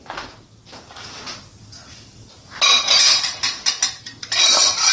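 Spatula scraping and knocking against a cooking pan while cooked instant noodles are worked into a mutton mixture: a few faint scrapes, then two louder bouts of scraping about three and five seconds in.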